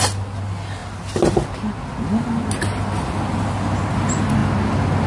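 Garden hose spraying water into a tub of wet concrete mix, cutting off a fraction of a second in. A sharp double knock follows about one and a half seconds in, then faint sloshing as a gloved hand works fabric in the wet concrete.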